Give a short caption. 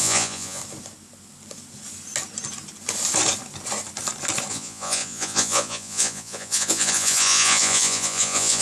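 Cardboard puzzle box being handled and opened by hand.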